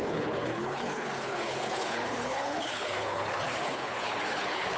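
Drift cars sliding through a corner: engines revving hard, their pitch rising and falling, over steady tire squeal and skidding.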